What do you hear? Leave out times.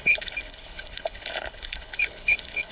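Underwater sound picked up by a submerged camera.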